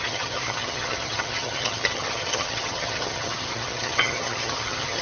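Fried fish, ginger and peppers sizzling quietly in a wok, a steady soft frying hiss with a low hum under it. A few light clicks come from the wooden spatula and dishes, the clearest about four seconds in.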